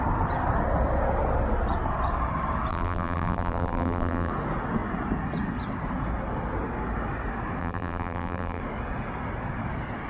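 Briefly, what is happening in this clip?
Road traffic on a multi-lane city street heard from the sidewalk.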